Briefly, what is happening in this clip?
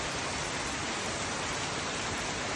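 Rain falling steadily, a continuous even hiss on wet streets and rooftops.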